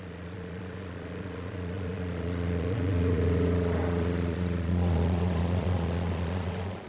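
2002 Subaru Forester SF5 naturally aspirated flat-four with an unequal-length header and a straight-piped exhaust with no rear muffler, driving past: it grows louder as it approaches, its pitch drops as it goes by, then it falls away sharply near the end.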